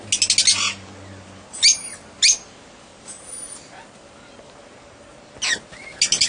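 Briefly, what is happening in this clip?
Birds chirping and calling, with repeated short high calls and several fast buzzy trills.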